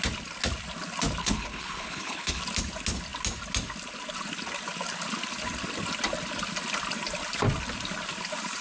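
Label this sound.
knocks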